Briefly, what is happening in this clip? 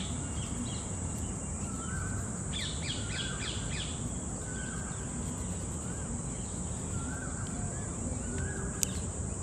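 Birds calling.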